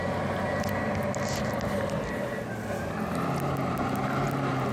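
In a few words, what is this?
engine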